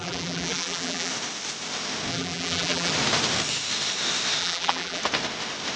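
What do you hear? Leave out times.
Electric angle grinder with a cutoff wheel cutting through the steel wall of a helium tank: a loud, steady grinding hiss.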